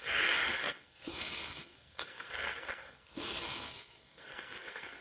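Slow, even breathing through a face mask, close to the microphone: in and out about once every two seconds. A small click comes about two seconds in.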